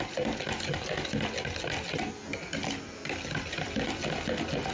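Metal spoon beating egg, sugar and melted butter in a bowl, clicking quickly and irregularly against the bowl's sides, several taps a second.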